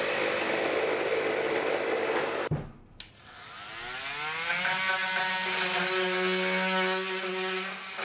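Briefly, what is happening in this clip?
Cordless drill boring into timber framing in two long runs: a few short blips.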